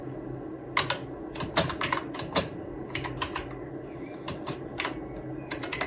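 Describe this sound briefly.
Typing on an IBM Model M buckling-spring keyboard: two bursts of loud, sharp key clicks.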